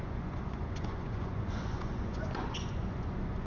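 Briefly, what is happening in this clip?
Tennis rally on a hard court.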